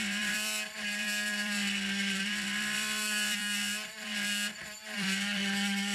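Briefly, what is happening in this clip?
Oscillating multi-tool (flooring undercut saw) cutting through the heater core and its plastic housing under the dash. It runs as a steady buzzing whine whose pitch wavers and sags under load, stopping and starting several times.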